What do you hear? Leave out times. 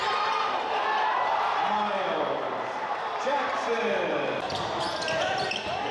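Basketball game sounds in a gymnasium: a ball dribbling and bouncing on the hardwood floor amid the chatter and shouts of players and spectators, echoing in the large hall.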